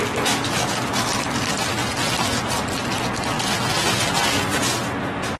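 Thin clear plastic bag crinkling and rustling as hands unwrap a car charger from it: faint, with a couple of louder crackles at the start, and it cuts off suddenly near the end.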